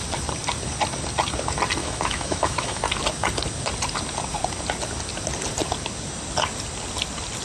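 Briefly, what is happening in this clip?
A dog eating wet seaweed, beef and dried pollack soup from a bowl.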